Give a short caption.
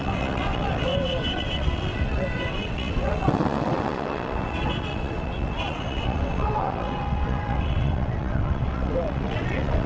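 Busy street noise: many voices, traffic running, and car horns sounding in short repeated toots.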